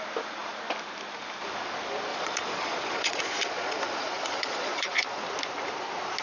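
Irregular sharp clicks and taps over a steady low hiss, starting about two seconds in, with one louder knock about four and a half seconds in.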